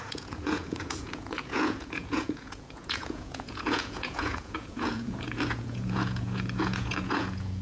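Close-up biting and chewing of a waffle topped with whipped cream, chocolate sauce and raspberries: irregular short, crisp crunches throughout.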